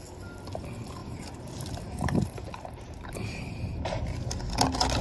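A German shepherd eating pork ribs off the ground: scattered wet smacks and crunches of chewing over a low steady rumble.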